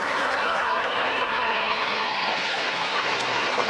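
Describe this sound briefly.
A formation of Kawasaki T-4 twin-engine jet trainers flying over, a loud steady jet roar with whining tones that fall in pitch as the jets pass.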